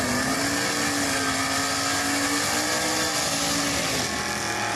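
Engine revved up and held at high revs during a burnout, with spinning tyres hissing underneath; the revs drop off about four seconds in.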